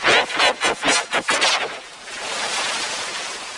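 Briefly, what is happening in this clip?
Heavily distorted, effects-processed audio, a harsh crackling noise that keeps cutting in and out.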